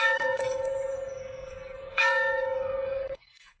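Church bell rung by hand with a rope, struck twice about two seconds apart, each stroke ringing on with a steady tone. The ringing is cut off suddenly near the end.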